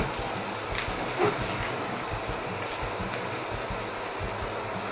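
Diced onion sizzling steadily in olive oil in a stainless steel frying pan as it is stirred with a silicone spatula, with a few short scrapes of the spatula against the pan in the first second and a half.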